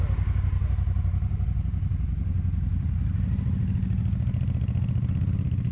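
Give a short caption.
Adventure motorcycle engines running as the bikes ride off.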